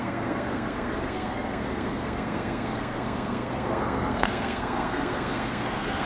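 Kenmore Automatic box fan running steadily: an even rush of moving air over a low motor hum. A faint high chirp repeats about every second and a half through the first half.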